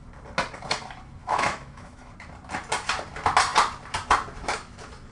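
Hockey trading cards and their packaging being handled by hand: irregular rustles, slides and light taps, with a cluster of sharper ones in the second half.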